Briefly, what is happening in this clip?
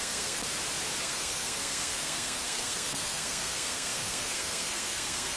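Loud, steady hiss of static, like white noise, that does not change at all.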